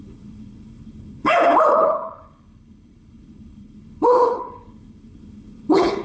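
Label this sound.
dog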